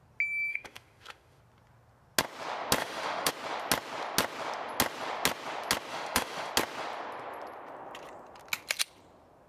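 A shot timer beeps once. About two seconds later a pistol fires ten rapid shots about half a second apart, each with a short echo, with a slightly longer gap after the fifth as the shooter switches to the second target. A few clicks of the emergency magazine change follow after the gun runs dry.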